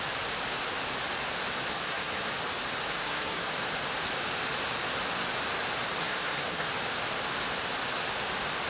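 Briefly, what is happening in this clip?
Heavy rain pouring steadily onto tree foliage, an even, unbroken hiss.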